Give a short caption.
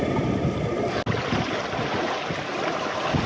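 Wind buffeting the microphone over the rush of water along a sailing yacht's hull while under way.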